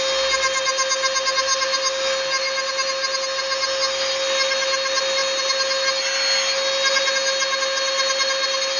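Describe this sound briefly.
Handheld high-speed rotary tool with a small burr carving dimples into a turned wooden spindle: a steady high-pitched whine with some grinding hiss, rising slightly in pitch as it comes up to speed.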